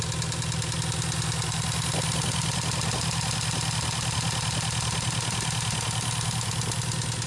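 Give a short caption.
An engine running steadily at idle, with a rapid, even pulse.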